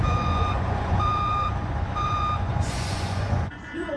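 Heavy vehicle's reversing alarm beeping three times, about once a second, over a low engine rumble, followed near the end by a short burst of hissing air.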